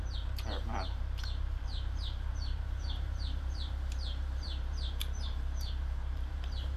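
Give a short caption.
Chicks peeping.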